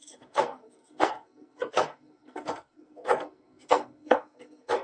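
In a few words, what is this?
spatula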